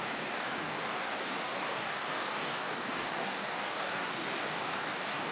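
Water cascading down the walls of a 9/11 Memorial reflecting pool: a steady, even rush of falling water.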